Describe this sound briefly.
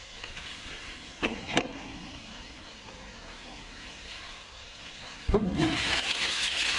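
Wall-hung Twyford Sola toilet flushing a bowl of toilet paper.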